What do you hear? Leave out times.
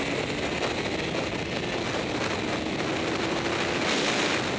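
Honda CBR954RR's inline-four engine at track speed, heard through heavy wind rush on the onboard microphone.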